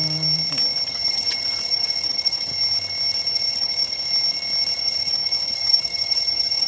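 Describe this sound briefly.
Twin-bell alarm clock ringing.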